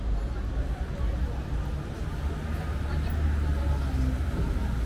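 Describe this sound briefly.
Busy city street.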